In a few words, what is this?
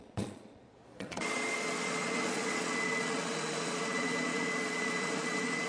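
hammer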